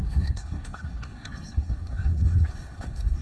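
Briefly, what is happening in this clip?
Hoofbeats of a pair of draft horses trotting on grass, pulling a four-wheeled carriage.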